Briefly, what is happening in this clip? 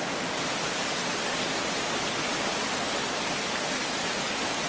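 Heavy downpour of rain hammering a tiled terrace and pouring off an awning edge, a loud, steady hiss.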